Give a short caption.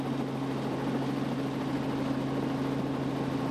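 Helicopter rotor and engine noise heard from inside the cabin during a low hover near the ground.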